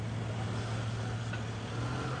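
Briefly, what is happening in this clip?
Bugatti Veyron's quad-turbo W16 engine running at low speed in street traffic.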